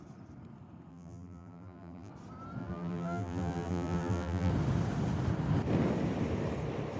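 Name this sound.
electric motorcycle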